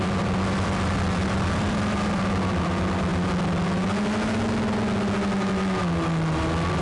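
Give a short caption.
Multirotor drone's motors and propellers giving a loud, steady buzzing hum close to the camera. The pitch wavers up and down briefly several times.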